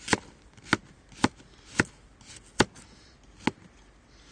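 Laguiole folding knife slicing a raw carrot into thin rounds: six crisp chops as the blade snaps through the carrot and strikes the surface beneath, about half a second to a second apart, spacing out toward the end.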